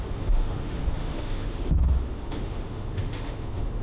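Low thuds and rumbling from footsteps and the handling of a handheld camera as it is carried through a doorway, with the loudest thud about two seconds in and a few faint clicks after it.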